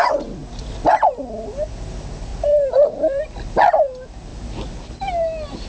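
Jack Russell terrier barking and whining in alarm at a ceramic rabbit ornament: three sharp barks, with a wavering whine between the second and third.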